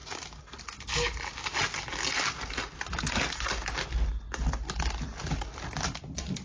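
Foil wrapper of a hockey card hobby pack being torn open and crinkled in the hands: a steady run of sharp crackles.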